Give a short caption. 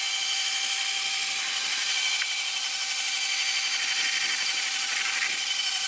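Milandr SM electric motorcycle doing a stationary burnout.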